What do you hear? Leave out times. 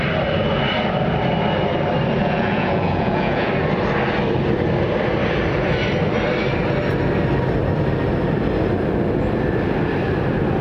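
Bombardier CRJ-200 regional jet landing and rolling out on the runway, its rear-mounted General Electric CF34 turbofans making a steady jet roar. A thin engine whine slowly drops in pitch.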